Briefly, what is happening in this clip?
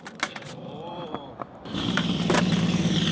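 Skateboard on an asphalt court during a nollie pop shove-it attempt.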